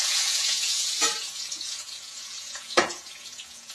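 Food sizzling in a pan. The sizzle is strongest for the first second or so and then dies down, with a light knock about a second in and a sharp click about three seconds in.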